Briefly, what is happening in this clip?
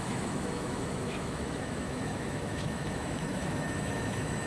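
Multiple-unit passenger train running past the platform: a steady rumble of wheels on rail, growing a little louder.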